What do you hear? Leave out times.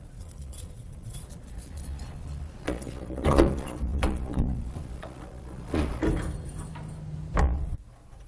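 A bunch of keys jangling and clicking as a key unlocks a wooden front door.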